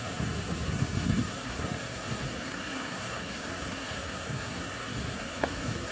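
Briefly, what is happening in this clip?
Land Rover Discovery's engine running at idle as the off-roader crawls slowly down a rock step.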